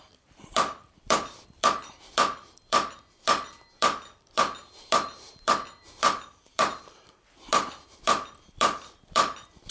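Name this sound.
hammer on anvil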